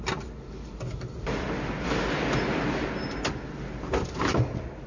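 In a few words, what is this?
dashboard panel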